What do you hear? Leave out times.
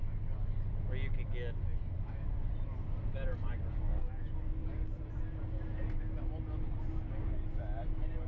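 Bus engine and road noise droning steadily inside the cabin while it drives along a highway, with people's voices talking indistinctly over it on and off.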